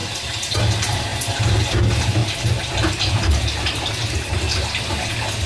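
Dishes being washed at a kitchen sink: water splashing as a steel cooking pot is scrubbed and rinsed, with clanks of metal against metal, the loudest about two seconds in.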